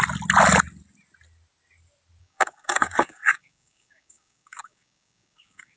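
Water splashing and sloshing in the shallows for about a second, then a quick run of sharp splashes or knocks about two and a half seconds in.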